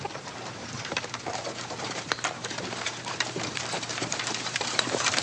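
Chickens clucking, amid a busy scatter of short clicks and ticks that grows louder toward the end.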